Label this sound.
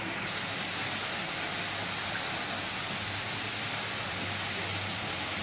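pond water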